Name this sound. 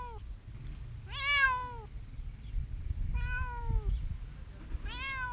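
cat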